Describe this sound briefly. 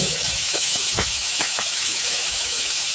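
Wheat-flour pancake sizzling steadily in oil on a hot non-stick pan.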